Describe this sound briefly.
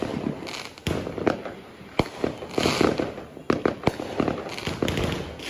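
Fireworks and firecrackers going off: many sharp bangs and pops at irregular intervals, with crackling hiss between them.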